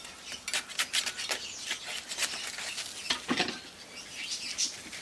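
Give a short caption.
Rustling and crackling of hands working a bonsai tree loose and lifting its root ball out of a plastic pot: leaves brushing, roots and soil crumbling, with many sharp clicks and small knocks.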